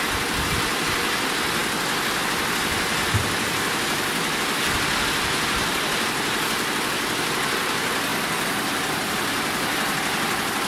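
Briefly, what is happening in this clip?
Ten-head, nine-needle Butterfly embroidery machine stitching garments at 750 rpm: a dense, steady mechanical running noise.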